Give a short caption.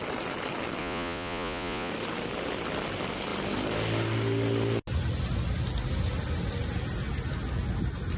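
Steady rainfall, changing abruptly between recordings: a moderate shower, a quieter stretch.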